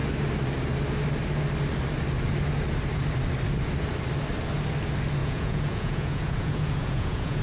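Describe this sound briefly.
Generator set engine running with a steady hum, growing gradually fainter.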